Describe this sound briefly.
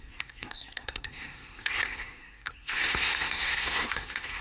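Remote-control rock-crawler car driving over gravel: a run of sharp clicks and rattles from its gears and tyres on the stones.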